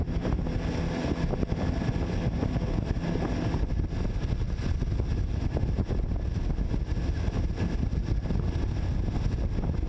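Motorized watercraft running at speed: a steady engine drone under the rush of its churning wake, with wind buffeting the microphone.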